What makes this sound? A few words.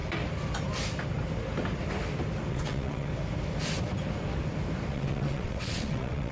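tools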